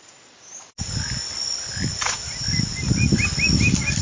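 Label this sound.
woodpecker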